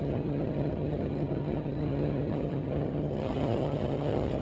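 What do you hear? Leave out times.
Can-Am Renegade ATV running at a steady cruise along a dirt road: a deep, even rumble of engine and riding noise picked up by a camera mounted on the machine, with no marked revving.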